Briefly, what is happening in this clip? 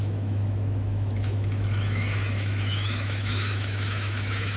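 Pull-back motors of toy battle cars being wound by dragging the cars backward on a tiled floor.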